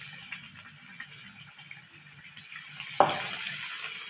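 Gram-flour-battered bread slices deep-frying in hot oil with a steady sizzle. About three seconds in, another battered slice goes into the oil with a sharp splash and the sizzling grows louder.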